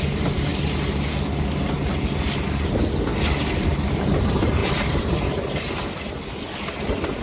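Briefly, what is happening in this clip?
Class 52 'Western' diesel-hydraulic locomotive's twin Maybach engines running under power, heard from an open train window with wind buffeting the microphone and the rumble of the wheels.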